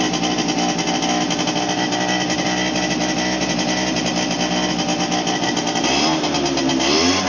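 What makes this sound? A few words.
scooter engine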